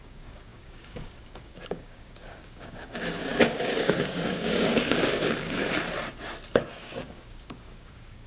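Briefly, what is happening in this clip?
A knife slicing the packing tape on a cardboard shipping box, heard as several separate stretches of scraping and ripping with sharp knocks against the cardboard.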